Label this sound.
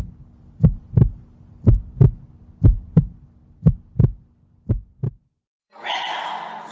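drum beat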